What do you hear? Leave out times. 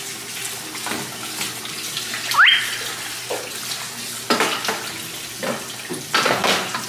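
Water running, with scattered knocks and clatter.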